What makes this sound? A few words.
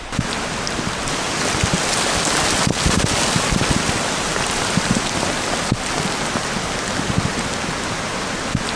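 rain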